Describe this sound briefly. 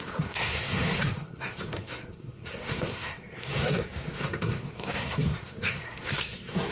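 Cardboard box and packaging being handled and opened by hand: flaps bending and scraping, irregular knocks and rustling.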